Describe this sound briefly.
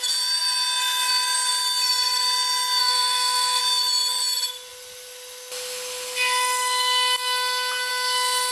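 Router spindle of a Leehyun multi-purpose CNC woodworking machine running and cutting wood, a steady high whine. The sound changes abruptly several times.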